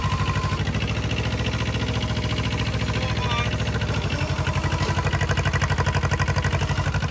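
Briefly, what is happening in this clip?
Engine of a small Gutbrod two-cylinder tractor running steadily, its speed rising and falling a few times.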